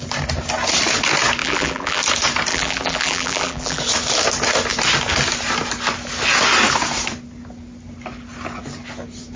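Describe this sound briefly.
Packaging being handled: a few soft knocks as the MacBook Air box is opened.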